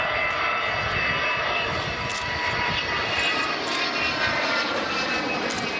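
Avro Vulcan bomber's four Rolls-Royce Olympus turbojets running loud overhead in a display pass. A deep rumble carries a faint whine above it, and the rumble eases a little near the end.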